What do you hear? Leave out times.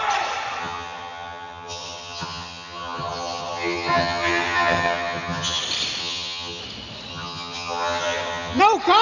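Basketball being dribbled on a hardwood gym floor during play, with sneakers squeaking and players and spectators talking and calling out, all echoing in a large gym.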